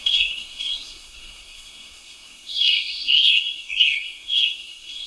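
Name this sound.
bird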